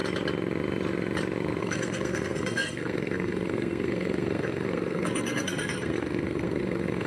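Excavator's diesel engine running steadily, with three short spells of rattling metallic clatter.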